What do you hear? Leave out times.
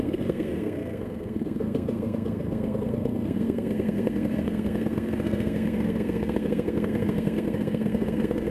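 Dirt bike engine running continuously as it rides a trail, heard from on the bike itself.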